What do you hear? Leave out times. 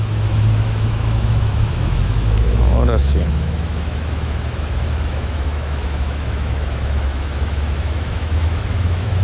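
Steady low rumble of road traffic.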